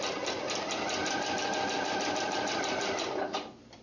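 Singer sewing machine running a straight stitch with a twin needle: rapid, even needle strokes over a motor whine, stopping about three and a half seconds in.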